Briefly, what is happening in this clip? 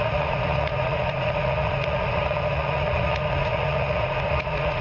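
Honda CBR1000RR Fireblade's inline-four engine running at steady revs while cruising, with wind and tyre noise mixed in, all heard on a camera mounted low on the front fork.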